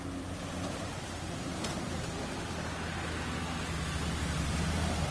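Military jeep's engine running steadily as it drives through a shallow river, its wheels throwing up splashing spray; the sound grows a little louder toward the end.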